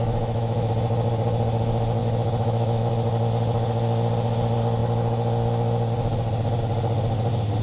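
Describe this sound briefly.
BMW sport motorcycle engine running at a steady cruising speed on the highway, heard from the rider's seat over wind noise.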